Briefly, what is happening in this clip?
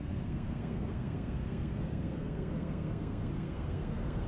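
Yamaha NMAX 155 scooter being ridden in town traffic: a steady mix of its single-cylinder engine and road and wind noise on the rider's microphone.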